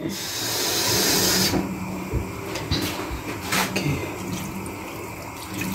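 Water running for about a second and a half near the start, then quieter trickling and a few light knocks as water is poured into a cooking pot of food.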